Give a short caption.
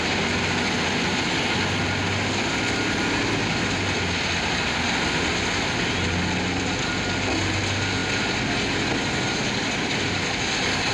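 Heavy mine machinery: the diesel engine of a loaded Hitachi EH1100 haul truck running at low speed over the steady din of an ore screening and conveyor plant.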